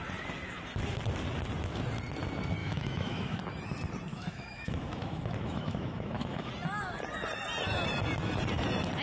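Fireworks display: aerial shells bursting in a continuous run of deep booms and sharp cracks, getting louder near the end.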